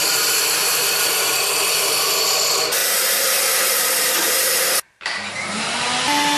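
Wood lathe spinning a chisel-handle blank while a hand-held turning tool cuts it: a steady scraping rasp of the tool on the wood, broken by a few abrupt cuts. Near the end, after a brief dropout, a shop vacuum motor spins up and settles into a steady whining hum.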